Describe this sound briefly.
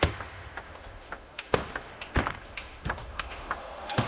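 Table tennis rally.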